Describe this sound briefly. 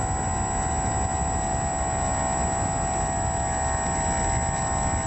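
A radio-controlled model plane's motor and propeller drone steadily over heavy wind rush, with a thin high whine on top.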